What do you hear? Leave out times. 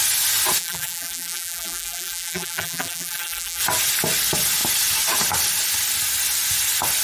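Mushrooms, parsnip and onion sizzling in oil in a frying pan as a wooden spatula stirs them.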